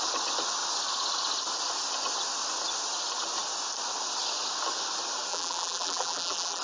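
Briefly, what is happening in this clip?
Steady outdoor background hiss with faint, scattered chirps of small birds.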